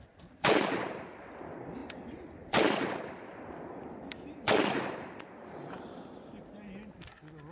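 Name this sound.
gunshot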